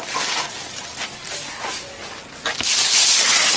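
Rustling and handling noise close to the microphone: light crinkles and clicks, then loud rustling from about two and a half seconds in.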